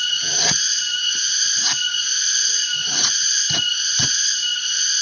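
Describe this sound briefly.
A machete blade knocking and scraping against the flower stalk of an aren sugar palm: about a dozen short, irregularly spaced strokes. Under it runs a steady, high-pitched chorus of insects.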